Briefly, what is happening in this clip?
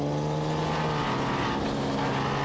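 Ford Mustang Dark Horse's 5.0-litre V8 pulling at full throttle in a highway roll race.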